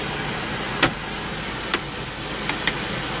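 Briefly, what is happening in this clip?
Sharp plastic clicks from the sun visor and rear-view mirror being handled inside a 2009 Smart Fortwo.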